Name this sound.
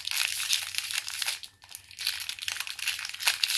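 plastic wrapping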